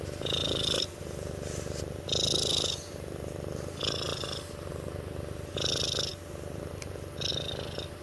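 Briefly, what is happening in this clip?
Tuxedo cat purring steadily while being scratched on the head.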